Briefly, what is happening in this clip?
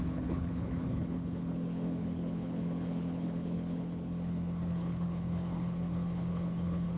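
Motor of a flat-bottomed aluminum fishing boat running steadily at speed, with water rushing along the hull.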